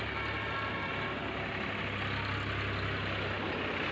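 A tractor's diesel engine idling close by, a steady low drone.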